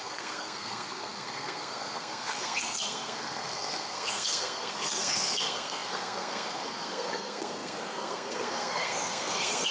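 Forest ambience: insects droning steadily at a high pitch, with a handful of short high chirps scattered through, the loudest near the end.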